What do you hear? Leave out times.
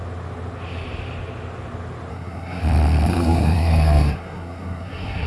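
A person snoring in a nap.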